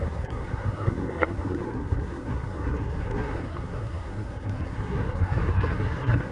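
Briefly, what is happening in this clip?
Steady wind buffeting the camera microphone: a low rumble with a thinner hiss above it, rising and falling a little in strength.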